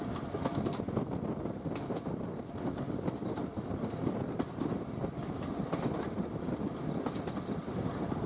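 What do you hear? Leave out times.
Heritage train coaches running along the line, heard from an open coach window: a steady rumble of steel wheels on rail with scattered clicks from the rail joints.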